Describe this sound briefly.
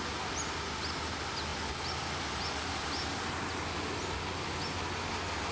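Heavy diesel trucks and a bus passing on a mountain hairpin road.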